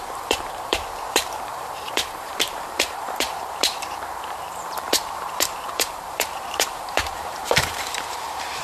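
Batoning: a wooden baton striking the spine of a knife set into the end of a green stick, splitting it lengthways for a spoon blank. Sharp wooden knocks a little over two a second, nine in a row, then after a pause of about a second seven more, stopping about seven and a half seconds in.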